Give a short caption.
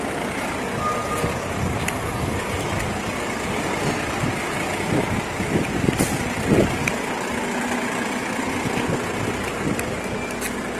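Volvo FE 300 refuse truck's diesel engine running as it manoeuvres, its reversing alarm beeping and the engine dropping and rising in pitch.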